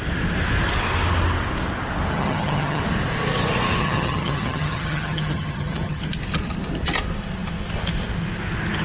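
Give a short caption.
Cars passing close by on the road one after another, each swelling and fading away.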